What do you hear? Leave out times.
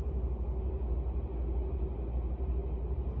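Odakyu 60000-series MSE express train running through a subway tunnel, heard from inside the passenger car: a steady, deep rumble of wheels on rail with a constant motor hum.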